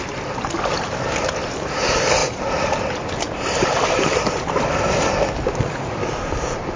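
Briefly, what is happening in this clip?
Meltwater running and splashing along a small forest drainage ditch, with squelching steps and rustling through wet leaf litter.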